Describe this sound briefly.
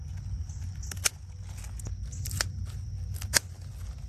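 Hand pruning shears snipping through Sissoo spinach stems.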